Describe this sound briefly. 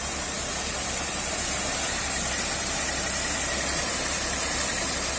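Tractor-driven wheat thresher running steadily under load: the Eicher 380 tractor's diesel engine and the threshing drum in one continuous drone as wheat sheaves are fed in.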